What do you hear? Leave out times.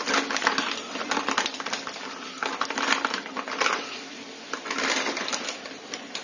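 Crinkly plastic flour packet rustling and crackling as it is tipped and shaken, white flour pouring out onto a steel plate, in irregular spurts with a faint steady hum underneath.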